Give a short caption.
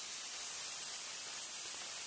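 Tableau 1850 W electric wall chaser cutting a wet groove into a concrete floor.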